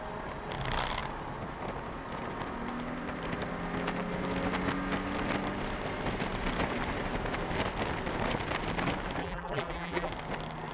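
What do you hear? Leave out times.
Nissan 350Z's 3.5-litre V6 engine and road noise heard from inside the cabin.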